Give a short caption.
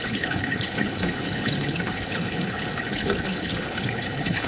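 Aquarium water trickling and bubbling steadily, with a constant fine patter of small drips and splashes.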